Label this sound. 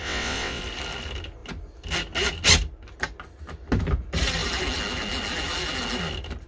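cordless drill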